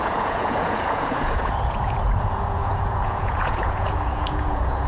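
Small river water running over a shallow bed, a steady rush, with a low rumble coming in about one and a half seconds in.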